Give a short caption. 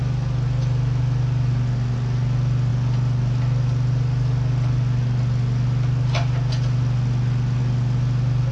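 A steady low mechanical hum of running machinery, with a few light metallic clicks as steel hydraulic hard lines are handled and fitted on a front loader.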